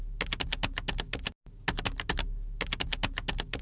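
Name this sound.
typewriter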